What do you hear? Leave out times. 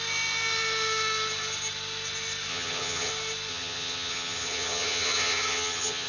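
A quick run of sharp clicks.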